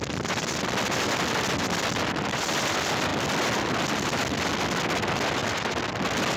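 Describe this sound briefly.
Loud, steady wind rushing over the microphone of a phone carried on a moving motorcycle.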